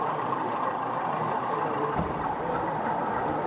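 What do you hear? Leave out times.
Steady background chatter of many people, a continuous hubbub with no single clear voice.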